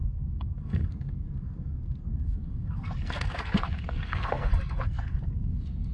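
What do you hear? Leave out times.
Steady low rumble of wind and water around a boat.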